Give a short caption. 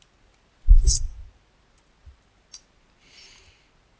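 Computer mouse clicks.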